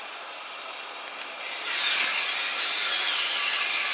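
Handheld angle grinder cutting through the steel of a wheel clamp, a harsh grinding whine that starts about two seconds in, its pitch sagging slightly as the disc bites, and stops suddenly at the end.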